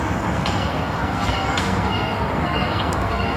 Prospect Park - Early Morning at Prospct Park